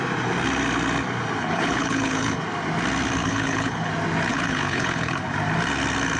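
Stuck Mercedes-Benz Unimog truck's engine running in deep swamp mud, its sound swelling and easing roughly every second and a half.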